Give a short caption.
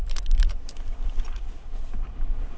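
Steady low wind rumble on the microphone.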